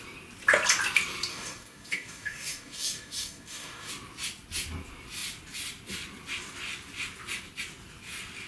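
Double-edge safety razor (a 1961 Gillette Adjustable) scraping through lathered stubble in short, quick strokes, about three a second. A brief louder splash of water comes about half a second in.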